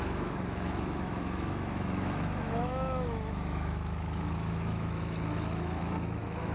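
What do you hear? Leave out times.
Coot ATV's engine running steadily under way, heard from on board the moving vehicle.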